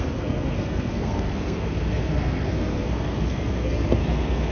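Busy city street ambience: a steady low rumble of traffic under general street noise, with a short knock about four seconds in.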